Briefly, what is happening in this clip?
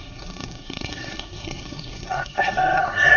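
Domestic cat meowing repeatedly.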